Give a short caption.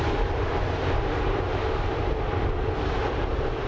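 Boeing 787-8 airliner's Rolls-Royce Trent 1000 jet engines running as the aircraft passes close by on the runway: a steady heavy rumble that swells to its loudest.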